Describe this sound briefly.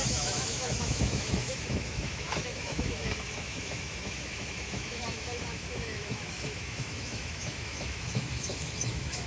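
Steady low rumble of a moving vehicle, heard from on board, with faint voices in the background.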